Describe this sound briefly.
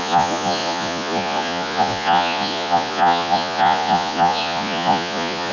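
Large kitchen knife chopping fresh lemongrass into thin rings on a wooden board: a long string of sharp, irregular chops.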